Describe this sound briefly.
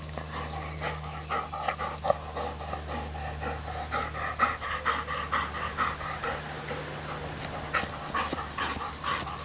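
A dog panting steadily as it noses and digs at a mole hole in turf, with scattered scratches and knocks from its paws in the soil.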